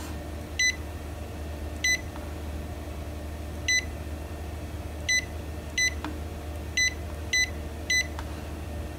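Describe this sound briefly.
Epson XP-8500 printer's control panel beeping at each key press as a Wi-Fi password is typed in: about sixteen short, high beeps at irregular intervals.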